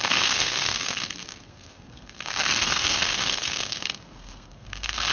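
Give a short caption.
Hands squeezing and pressing slime.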